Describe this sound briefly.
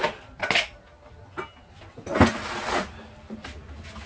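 Wooden knocks and clatter of a heavy teak table frame being handled and tipped up on end.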